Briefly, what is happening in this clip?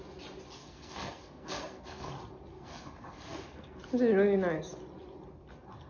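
Soft sounds of a person eating by hand, chewing and small mouth clicks, over a faint steady hum.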